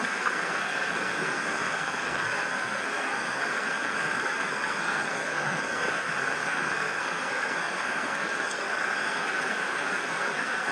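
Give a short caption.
Steady rush of a high, fast-flowing river.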